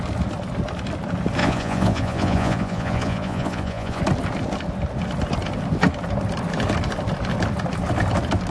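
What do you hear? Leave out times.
A small motor running steadily with a constant whine, with rattling and a few sharp knocks over it.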